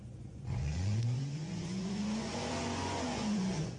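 A 4x4's engine revved hard under full throttle as it climbs a steep rock face: the note rises sharply in pitch about a second in, holds high with a loud rushing hiss, then drops off and cuts out just before the end.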